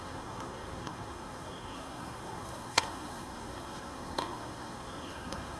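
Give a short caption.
Tennis rally.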